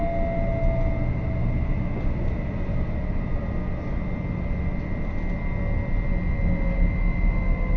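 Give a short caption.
RABe 526 electric multiple unit heard from on board: steady wheel and running rumble with the whine of its electric traction drive, the whine's tones falling slowly in pitch as the train slows.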